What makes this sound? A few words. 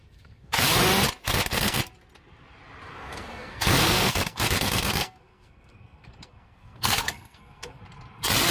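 impact wrench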